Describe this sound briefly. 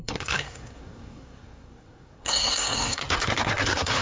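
Plastic toys cracking and crunching under a slowly rolling car tire.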